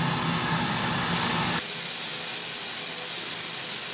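Low, steady workshop hum, cut off about one and a half seconds in by a louder, steady hiss.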